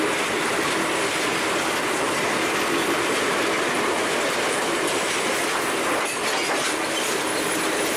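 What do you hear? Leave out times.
Freight train of open wagons rolling past close by: a steady, loud rumble and clatter of wagon wheels on the rails.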